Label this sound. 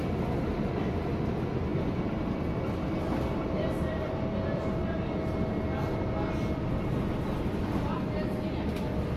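bus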